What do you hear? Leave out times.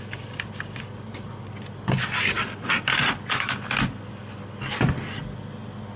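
Handling a CD booklet and plastic jewel case: soft paper rustling and light ticks.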